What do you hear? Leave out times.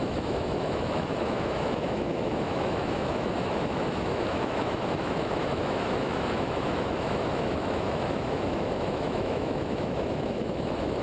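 2004 Mini Cooper S driven at speed: a steady, loud rush of wind and road noise with the car's engine mixed in, no distinct gear changes or events.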